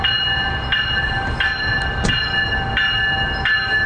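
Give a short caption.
NJ Transit commuter train approaching and pulling in with a steady low rumble.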